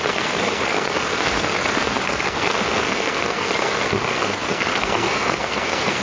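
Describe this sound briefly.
Heavy rain falling steadily, a dense even hiss.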